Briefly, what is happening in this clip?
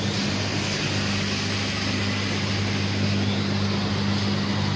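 Multihead weigher running, feeding puffed snacks through its hoppers: a steady low hum under an even noisy machine sound that does not let up.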